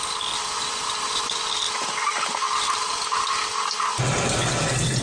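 Kitchen tap running steadily into a stainless steel sink, with faint rubbing and small ticks as a fine 2000-grit diamond sanding pad polishes the cut glass rim of a wine bottle under the stream.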